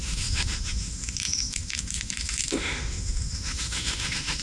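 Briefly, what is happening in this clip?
A kitchen knife cutting up a plucked chicken: scattered clicks and cracks as the blade works through the joints and bones.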